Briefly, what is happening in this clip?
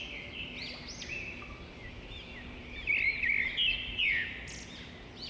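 Birds chirping in a dense chorus of quick, high chirps, with louder clusters of chirping several times.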